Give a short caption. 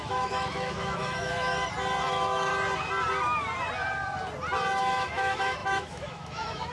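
Vehicle horns honking in long, steady blasts amid a crowd of people shouting and cheering.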